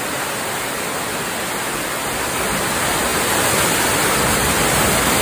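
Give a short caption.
Ocean surf surging into a lava-rock sea cave.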